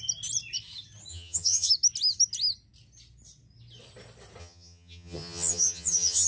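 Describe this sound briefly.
A sunbird singing.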